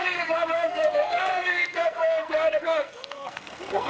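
A man's excited race commentary, the words unclear, with a tractor engine running faintly underneath.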